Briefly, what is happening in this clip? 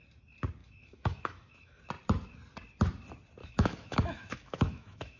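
A basketball bouncing on a concrete driveway.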